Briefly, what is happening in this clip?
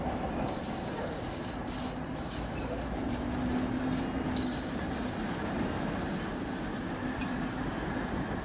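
Two-car Tatra T6A5 tram set running close by over curved track.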